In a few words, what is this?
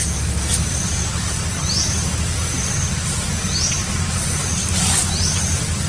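animal call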